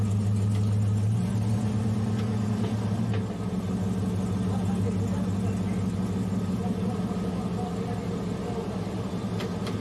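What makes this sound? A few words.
car engine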